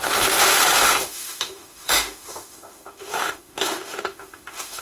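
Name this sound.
sewing machine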